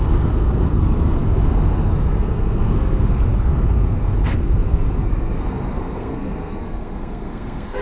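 Car driving on a wet city road: a steady low rumble of road and tyre noise that falls quieter about five and a half seconds in. A brief, short horn toot sounds near the end.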